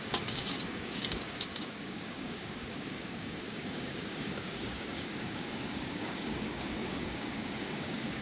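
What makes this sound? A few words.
eating utensils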